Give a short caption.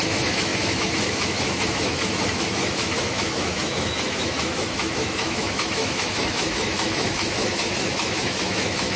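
Twin-head hamburger box forming machine running steadily at production speed: a fast, even mechanical clatter over a constant drone.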